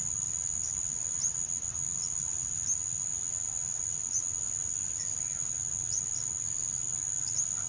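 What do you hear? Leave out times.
Steady high-pitched chirring drone of insects, cricket-like.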